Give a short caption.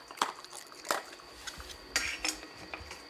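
Cat eating dry kibble from a stainless-steel bowl: irregular clinks and rattles of kibble and teeth against the metal.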